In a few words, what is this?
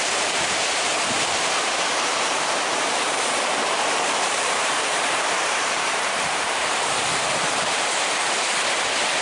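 ocean surf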